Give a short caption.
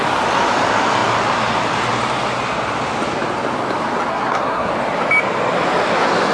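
Road traffic: a steady rush of passing cars and other vehicles.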